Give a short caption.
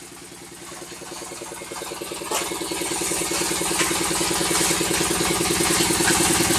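Small engine driving concrete-block-making machinery, running steadily with a rapid even beat.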